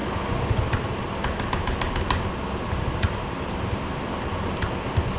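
Typing on a computer keyboard: an irregular run of light key clicks, thickest about one to two seconds in.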